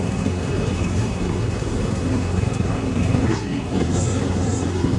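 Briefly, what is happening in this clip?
Bus diesel engine idling with a rattle, heard from inside the passenger saloon.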